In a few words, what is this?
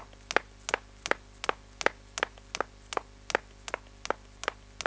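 clock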